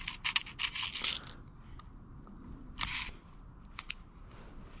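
Handling noise from a small gold gas-powered airsoft derringer being reloaded by gloved hands: a quick run of small clicks and rattles in the first second and a half, a short scrape about three seconds in, and two sharp mechanical clicks about four seconds in.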